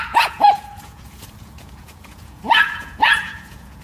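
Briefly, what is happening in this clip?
Dog barking in short sharp yaps.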